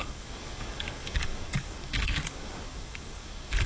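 Computer keyboard being typed on: a short hex colour code entered as scattered keystrokes, with a quick run of about four in the middle and a couple more near the end.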